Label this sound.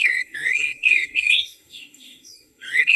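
magpie-robin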